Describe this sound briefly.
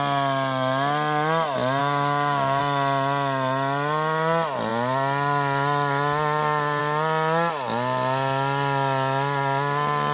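Chainsaw engine running hard.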